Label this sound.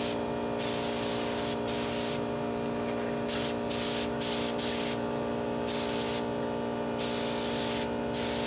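spray gun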